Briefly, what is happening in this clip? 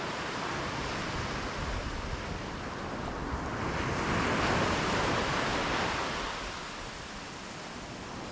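Sea surf breaking and washing up a sandy beach, rising and falling in slow surges.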